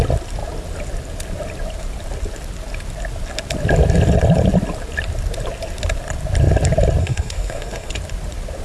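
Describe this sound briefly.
Muffled underwater sound of a snorkeler breathing through a snorkel.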